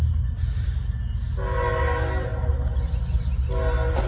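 CSX diesel locomotive's multi-chime air horn sounding for the grade crossing: one blast of about a second and a half, then a second blast starting near the end, over a steady low rumble.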